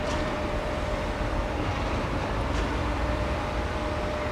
Śródmieście, Gdańsk, Polska - Marina to be
Construction site of a new yacht pier.
Gdańsk, Poland, 22 May 2014, 21:25